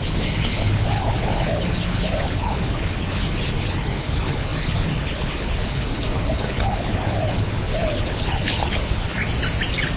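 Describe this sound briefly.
Forest ambience: a steady high-pitched insect drone.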